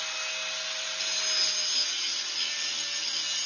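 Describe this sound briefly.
Angle grinder running and grinding into the steel of a machete blade, a steady motor whine under the grinding noise.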